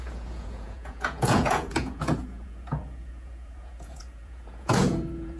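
Clicks of a countertop microwave oven's door latch as the door is released and swung open, then one sharp, loud clack about five seconds in, over a faint steady hum.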